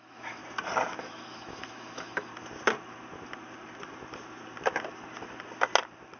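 A wooden-cased clock with a metal base plate being handled and turned over: a few scattered light knocks and clicks, with a soft rustle about half a second in.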